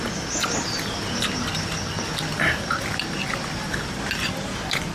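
Metal spoon clinking and scraping against ceramic plates as food is served, with scattered light clicks and the mouth sounds of eating.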